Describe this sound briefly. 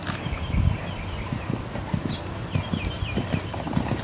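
A horse's hooves beat on sand arena footing at a trot, a muffled rhythmic thudding.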